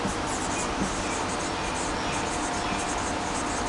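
Marker pen writing on a whiteboard: faint, irregular scratching and squeaking in a string of short strokes as letters are written.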